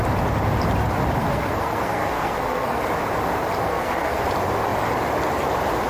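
Shallow river water flowing steadily over stones, an even rushing sound. A low rumble underneath fades out about one and a half seconds in.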